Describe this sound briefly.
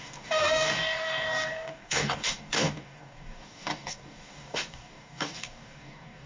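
Apartment front door being shut and locked.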